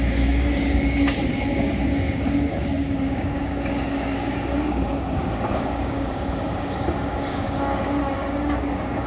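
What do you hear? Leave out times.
Hydraulic excavator's diesel engine running at steady working revs, a constant drone, as its bucket digs into broken rock.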